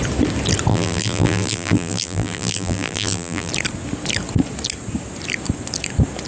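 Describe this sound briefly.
Close-miked chewing of soft, syrupy Indian sweets: wet smacking and many sharp mouth clicks, coming in quick runs, with a few fuller mouthfuls in between.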